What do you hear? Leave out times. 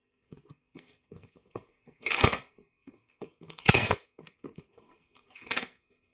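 Packing tape being pulled off the roll in short, loud rips, about ten of them spread out, while a cardboard box is sealed, with quieter handling of the box between the rips.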